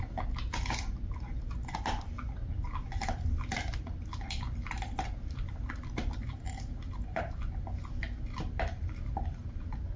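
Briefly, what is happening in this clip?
A Jindo dog chewing a dried elephant-fish treat: slow, irregular crunching and clicking, with a few louder crunches scattered through.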